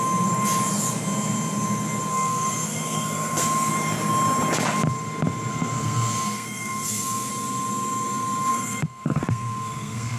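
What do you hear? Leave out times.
Automatic car wash running, heard from inside the car: machinery humming with several steady tones over the hiss of spraying water.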